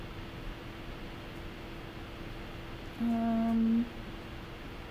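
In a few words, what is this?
humming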